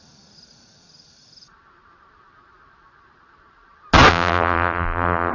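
A single shot from a Marlin 1895 lever-action rifle in .45-70 Government, fired into a stack of fir boards: one sharp, very loud report near the end, followed by a long rolling echo that fades over about two seconds.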